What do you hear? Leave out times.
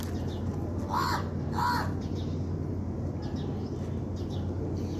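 A crow cawing in short calls, about six in all, several of them in pairs, over a steady low hum. Small clicks of someone chewing a bread roll run underneath.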